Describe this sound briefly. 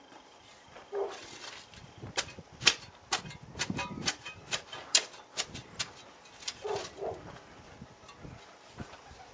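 Metal spade digging into stony, muddy ground: irregular scrapes and sharp knocks of the blade in the soil.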